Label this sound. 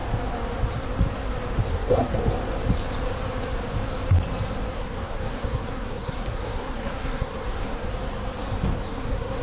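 bee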